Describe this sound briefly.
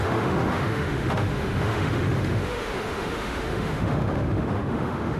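Skydiving freefall wind rushing across the camera's microphone, loud and steady.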